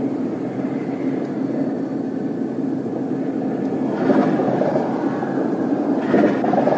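Steady rumble of highway traffic going by a stopped patrol car. It swells twice, about three and a half and six seconds in, as vehicles pass.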